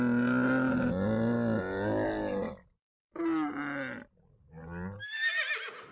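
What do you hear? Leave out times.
Calls of a large hoofed mammal.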